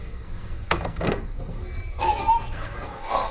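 A door being handled and pulled open, with a few knocks about half a second in and a short creak a little past halfway, over a steady low hum that stops as the door opens.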